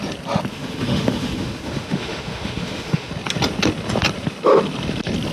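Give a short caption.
Scott Genius LT 710 Plus mountain bike riding over a rough trail: steady tyre noise and rattling of the bike.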